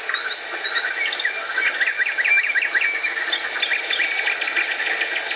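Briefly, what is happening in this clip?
Chorus of many songbirds singing at once, with short chirps and rapid trills overlapping throughout.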